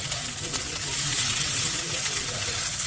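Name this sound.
stir-frying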